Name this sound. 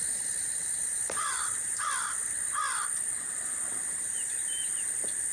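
bird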